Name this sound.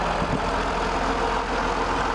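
tractor engine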